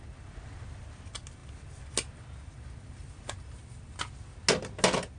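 Micrometers being handled and set down in a toolbox drawer: a few separate sharp metal clicks, then a louder cluster of clacks and knocks near the end, over a low steady rumble.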